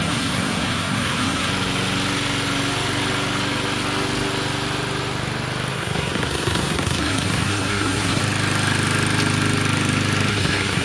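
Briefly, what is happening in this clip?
Small gas engine of an MTD 20-inch walk-behind mower running steadily while the remote-controlled mower drives over the grass.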